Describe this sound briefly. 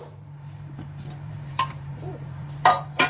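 Hard plastic clicks and knocks as an electric egg boiler is handled, its plug pulled out and its lid and egg tray lifted off: about five sharp knocks.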